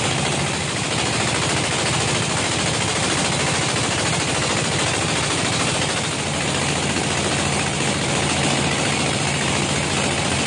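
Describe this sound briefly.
Band sawmill running, its band blade sawing lengthwise through a log as the carriage feeds it. The machine noise is loud and continuous.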